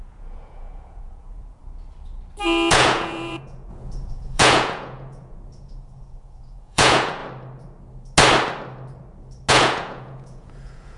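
Five shots from a CZ Kadet .22 LR pistol in a rapid-fire string. A steady beep sounds about two and a half seconds in, and the first shot comes almost with it. The rest follow about one and a half to two and a half seconds apart, each with a short ringing echo.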